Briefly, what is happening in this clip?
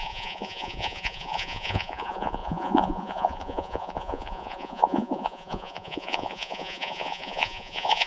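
Underwater sound picked up by a camera held just below the surface over a coral reef. A steady hiss carries dense fine crackling, with gurgling and sloshing of water around the camera and a few dull thumps.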